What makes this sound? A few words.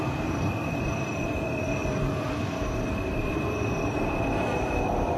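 rumble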